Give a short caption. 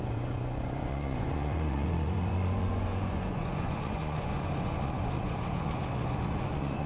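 ATV engine running steadily under way.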